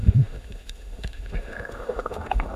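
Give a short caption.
Underwater sound picked up by a diver's camera: a constant low rush of water with scattered sharp knocks and clicks.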